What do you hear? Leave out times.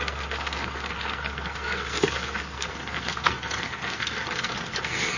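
Light rain ticking on a car's roof and windshield, heard faintly from inside the closed car.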